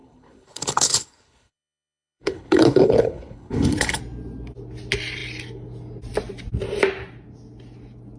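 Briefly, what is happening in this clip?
Kitchen handling sounds: a few sharp knocks and clicks of containers and utensils set down on a counter and cutting board.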